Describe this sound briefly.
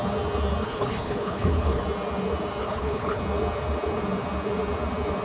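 Electric hair clippers running with a steady buzz.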